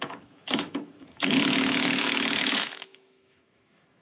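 Power tool driving a bolt: two short blips, then one steady run of about a second and a half.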